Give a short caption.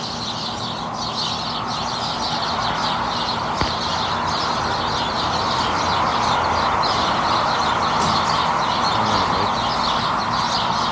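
A flock of birds in a tree chirping nonstop in a dense, overlapping chorus, over a steady low hum.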